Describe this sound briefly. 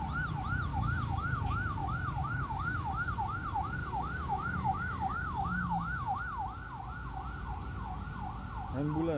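Ambulance siren in a fast yelp.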